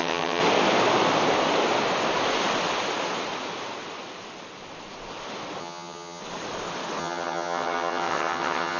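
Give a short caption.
Ocean surf.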